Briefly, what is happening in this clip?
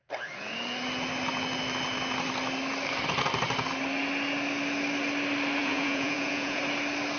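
Handheld electric whisk whipping softened mango butter, shea butter and coconut oil in a plastic tub.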